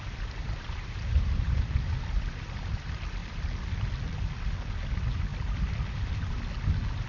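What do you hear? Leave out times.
Koi pond's waterfall and babbling brook: water splashing and trickling steadily, with a deep rumble beneath.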